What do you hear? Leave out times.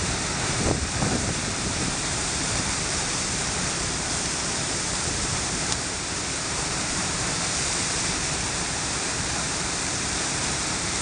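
Steady rushing and splashing of a dredger's rainbowing jet, a stream of dredged spoil and water pouring from the bow nozzle into a harbour basin.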